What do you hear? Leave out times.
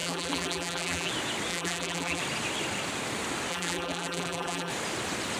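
Waterfall pouring and splashing onto rocks.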